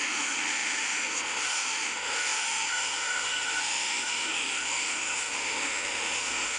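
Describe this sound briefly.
Makita 7-inch angle grinder with a 36-grit grinding disc, running steadily against the cut edge of steel tubing to grind it clean.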